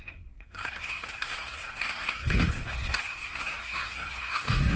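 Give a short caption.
Timemore C2 hand coffee grinder grinding coffee beans: a couple of light clicks.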